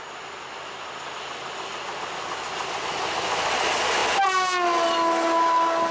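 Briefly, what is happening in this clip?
SU46 diesel locomotive with three coaches approaching at speed and running past, the noise swelling as it nears.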